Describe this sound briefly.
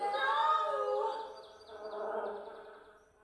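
A high voice gliding up and down in pitch from recorded lesson audio played through loudspeakers.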